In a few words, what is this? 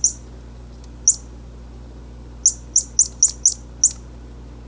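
bird chirp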